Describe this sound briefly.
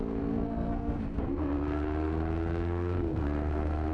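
Yamaha YZF-R3's parallel-twin engine running through an Akrapovic full exhaust while accelerating at highway speed.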